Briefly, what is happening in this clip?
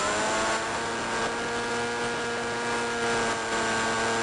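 Electric motor and propeller of a 1.5 m Eagle Wing RC plane, heard from on board, running with a steady whining drone.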